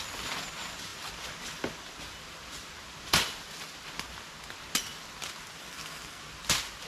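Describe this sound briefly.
Machetes chopping and slashing through undergrowth and brush.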